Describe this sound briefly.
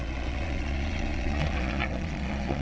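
Heavy earthmoving machine's diesel engine running under load as it grades a dirt road.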